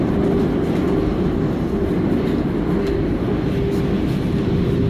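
Metro station ambience: a loud, steady rumble with a constant hum.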